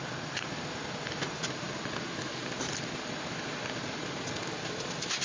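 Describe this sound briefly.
A few scattered light clicks and taps of small plastic and metal parts as the right handlebar switch housing of a Yamaha NMAX scooter is fitted back on.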